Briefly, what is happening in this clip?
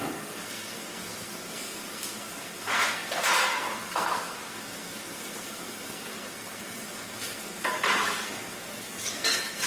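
Metal baking trays, bowls and utensils clattering as they are handled and set down on a stainless-steel kitchen bench, in several short bursts with pauses between.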